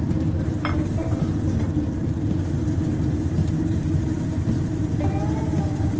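Salted fish frying in hot oil in a pan: a steady sizzle, with one sharp tap about a second in.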